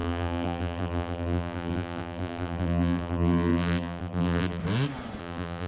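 2022 Husqvarna TE250i fuel-injected two-stroke dirt bike engine running under throttle, revving up sharply twice: about three seconds in and again about four and a half seconds in.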